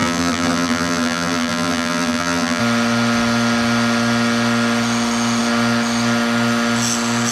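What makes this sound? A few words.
vacuum pump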